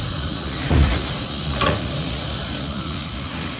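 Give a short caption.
A few knocks and bumps of kitchen handling.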